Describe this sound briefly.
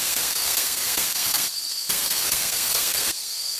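Gravity-feed spray gun hissing as compressed air atomises paint.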